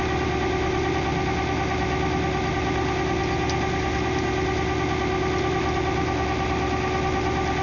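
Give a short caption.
Tow truck's engine running at a steady speed to power the winch, with a steady whine over it, while the cable slowly draws the car out of the sand.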